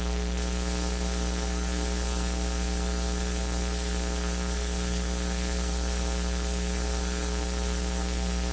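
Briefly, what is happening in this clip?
Steady electrical mains hum with a buzz of many even overtones, otherwise near silence.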